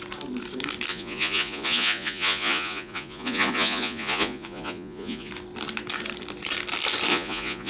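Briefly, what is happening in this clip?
Foil wrapper of a 2022/23 Donruss Optic basketball card pack crinkling and tearing as it is ripped open and handled by hand, in irregular bursts.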